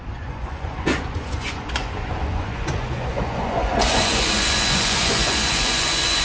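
Cordless hand drill, on its low speed setting, boring a pin hole through a clamped knife scale. A few clicks at first, then the drill runs steadily with a high whine for about three seconds and stops abruptly.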